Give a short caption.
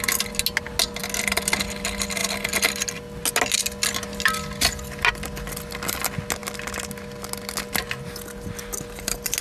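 Irregular clicks, knocks and light rattles of circuit boards and their cable connectors being unplugged and lifted out of a metal scanner chassis.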